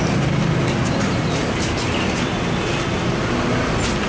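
City street traffic: vehicle engines running and road noise, with a low engine hum strongest in the first second.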